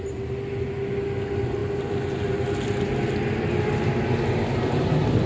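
Clothes being worked and wrung by hand in a metal basin of soapy water, with wet sloshing. Under it runs a steady motor-like hum with a low rumble that grows slowly louder.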